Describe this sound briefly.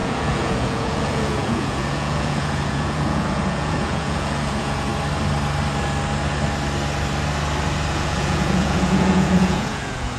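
Bus engine running steadily as the bus drives along a muddy track toward the listener.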